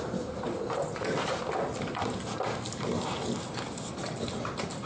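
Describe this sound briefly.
An American Bully dog licking food scraps off a plastic crate floor.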